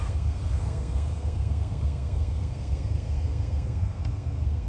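Steady low rumble, with a brief high chirp right at the start.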